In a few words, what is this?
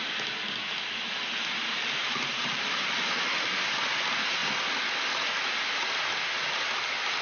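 model train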